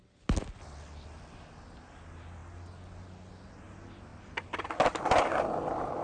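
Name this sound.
handling noise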